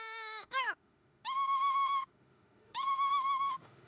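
Amazon parrot imitating a mobile phone ringing: two identical steady ring tones, each just under a second long, with a short gap between them, after a lower held note at the start.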